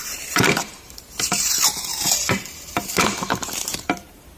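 Blue painter's tape being peeled off a composite propeller hub, in a series of short, irregular rips with handling noise, the loudest about half a second and three seconds in. It stops about four seconds in.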